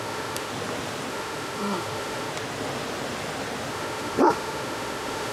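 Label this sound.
dog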